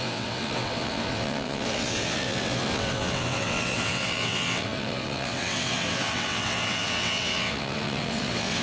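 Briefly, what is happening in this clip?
Bench hand lens edger's grinding wheel running steadily.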